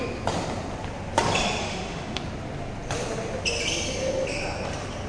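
Badminton rackets striking a shuttlecock in a doubles rally, three sharp hits about a second or more apart that echo in a large hall, with short high squeaks of shoes on the court floor.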